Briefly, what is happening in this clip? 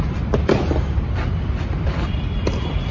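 Tennis ball being struck by rackets and bouncing on a clay court during a rally.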